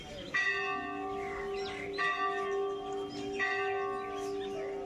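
Hindu temple bell rung three times, about a second and a half apart, each stroke ringing on over the one before.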